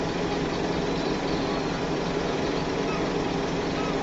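Outdoor background: a steady low hum with a hiss under it, and a few short, faint, high chirps scattered through.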